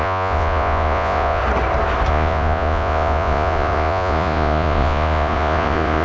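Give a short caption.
A DE10-class diesel-hydraulic locomotive running at low speed as it approaches and draws alongside. The diesel engine gives a low, steady rumble.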